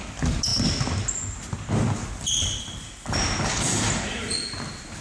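Indoor football game on a wooden sports-hall floor: the ball thudding as it is kicked and bounces, and shoes squeaking in short, high chirps several times as players turn and stop.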